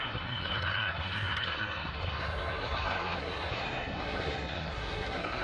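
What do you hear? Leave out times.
Boeing 757 jet airliner on final approach.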